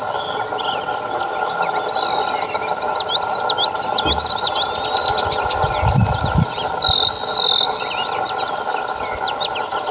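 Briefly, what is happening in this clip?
Small songbirds singing: a busy mix of high chirps and trills.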